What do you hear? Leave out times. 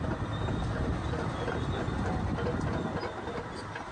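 Caterpillar D10R crawler dozer on the move: its V12 diesel engine running under load, with the steel track links clanking steadily.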